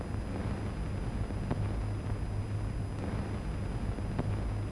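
Steady hiss and low hum of an old 1930s optical film soundtrack, with two faint clicks.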